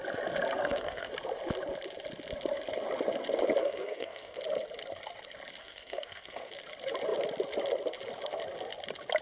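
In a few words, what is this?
underwater water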